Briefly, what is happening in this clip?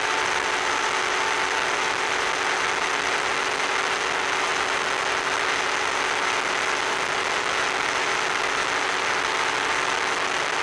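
Onboard audio from an electric FPV RC plane: the motor and propeller running at a steady cruise, a constant whine of several steady tones under a strong steady hiss.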